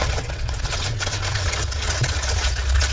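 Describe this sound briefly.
Thin plastic packaging crinkling and rustling as it is handled and unfolded.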